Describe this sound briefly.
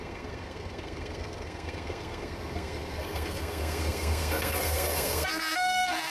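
Sulzer 12LDA28 diesel engine of a 060-DA (LDE2100) locomotive running under load as it hauls a freight train slowly toward the listener.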